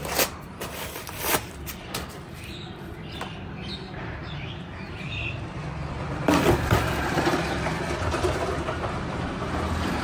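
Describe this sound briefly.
Handling of sneakers and their packaging: light taps and rustles.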